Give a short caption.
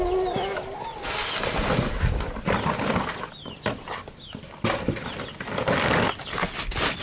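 Chickens clucking around a farmyard, with small birds chirping and scattered footsteps and knocks.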